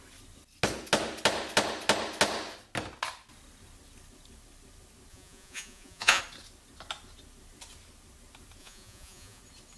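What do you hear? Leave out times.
Rubber dead-blow mallet tapping a wooden dowel to pack powdered rocket fuel down inside a PVC tube.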